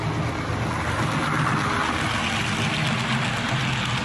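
Model passenger train rolling past on the track, its wheels and motor making a running rumble that swells as the cars come by, over a steady low hum.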